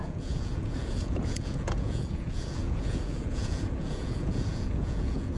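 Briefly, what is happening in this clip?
Wind buffeting the microphone of a mountain bike's action camera while riding fast over hard dirt, with the rumble of the tyres on the ground.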